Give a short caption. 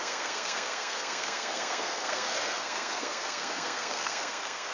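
Water rushing and splashing along the bow of a barquentine under way: a steady, even hiss of the bow wave.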